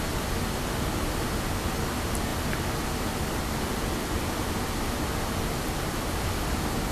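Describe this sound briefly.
Loud, steady hiss of recording noise with a low rumble beneath it, unchanging throughout, with nothing else standing out.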